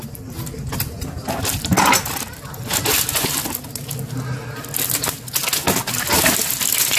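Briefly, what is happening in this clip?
Plastic water-filter cartridges being handled in a cardboard box.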